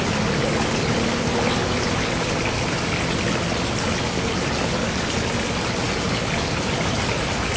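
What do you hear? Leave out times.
Water flowing and trickling steadily into a shallow garden pond, an even rushing hiss.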